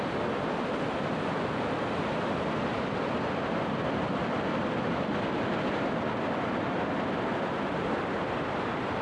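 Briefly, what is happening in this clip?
Gentle ocean surf washing and breaking around rocks on a calm sea: a steady rushing wash that swells and eases slowly.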